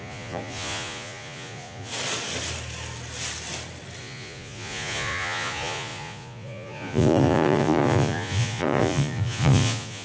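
Kitchen handling noises: a sharp knock at the start, then a few seconds later a cluster of dull thumps and knocks.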